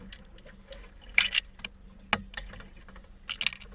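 Sharp clacks and light rattles of fishing tackle and hardware being handled in a boat, with three louder knocks spread through, over a steady low hum from the boat's motor.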